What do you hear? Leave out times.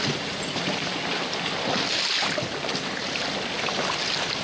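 Wind gusting on the microphone over the wash of choppy sea water around a small boat.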